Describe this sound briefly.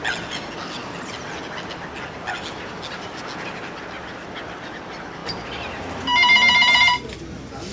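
Gulls calling repeatedly over a steady background hiss.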